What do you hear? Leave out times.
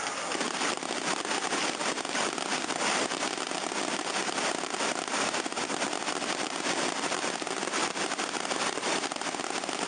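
Fireworks crackling.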